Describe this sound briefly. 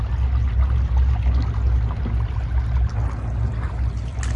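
Spring water trickling from the drained lake bed's seeps and drainage pipes, with a steady low rumble underneath.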